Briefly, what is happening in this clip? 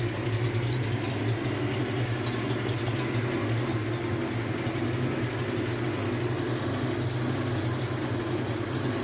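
GMC CCKW truck's 270 cu in straight-six petrol engine idling steadily, running on 98-octane unleaded (SP98).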